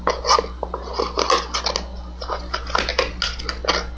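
A plastic bag rustling and crinkling, with scattered clicks and taps of cosmetic containers being handled.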